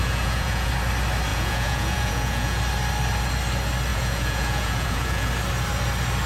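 Serra electric band sawmill cutting through a large log, a steady even run of blade and motor noise with no breaks, over the steady hum of engines running.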